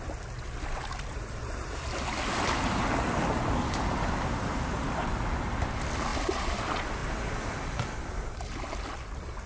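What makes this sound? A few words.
sea waves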